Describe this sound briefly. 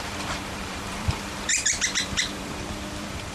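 Little woodpecker (Veniliornis passerinus) calling.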